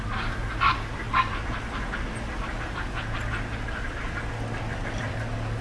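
Waterfowl calling: a few short, louder calls in the first second and a half, then scattered fainter calls, over a steady low hum.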